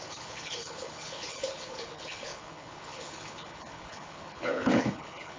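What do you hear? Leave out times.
Beef stock poured slowly into a stainless steel pot of stew while it is stirred: liquid trickling and splashing, with small clinks.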